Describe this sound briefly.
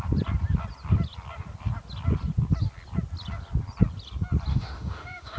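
A large flock of waterbirds calling far off, many overlapping calls without a break.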